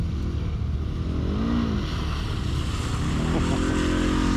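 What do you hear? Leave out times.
Can-Am Outlander XMR 1000 ATV's V-twin engine with a Yoshimura exhaust, running under a steady low drone.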